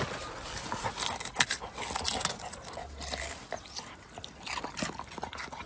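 A dog biting and gnawing at a large white root vegetable in the soil: a dense run of crunching, scraping clicks that thin out and fade toward the end.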